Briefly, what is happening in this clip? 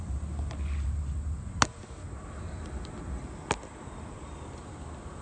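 Outdoor lakeside ambience with faint, steady insect chirring.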